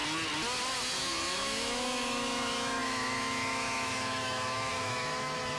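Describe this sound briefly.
Snowmobile engine at full throttle on a hill climb.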